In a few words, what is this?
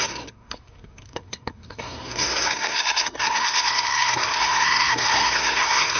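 drill press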